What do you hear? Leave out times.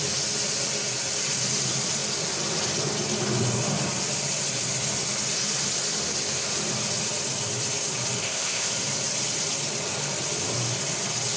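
Marble floor grinding and polishing machine running steadily on wet stone: a steady motor hum under a high hiss, swelling briefly now and then.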